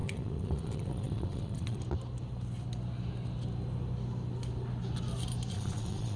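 Small clicks and rustles of hands handling plastic wiring connectors on a motorcycle, with one sharp click nearly two seconds in, over a steady low hum.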